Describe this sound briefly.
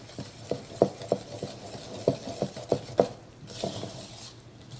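Wire whisk beating brownie mix, eggs, oil and water into batter in a mixing bowl: quick stirring with the wires clicking and scraping against the bowl, in spells with a few short pauses.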